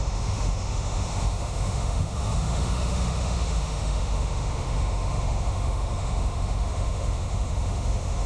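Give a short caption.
Classic car engines idling and moving off slowly, a steady low engine rumble, with people talking in the background.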